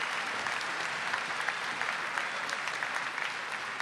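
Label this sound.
applause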